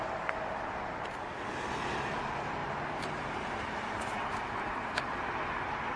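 Steady hiss of road traffic from passing cars, with a few faint clicks.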